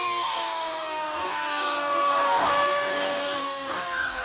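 Racing motorcycle engine running hard, its pitch slowly falling, with a few short breaks at gear changes.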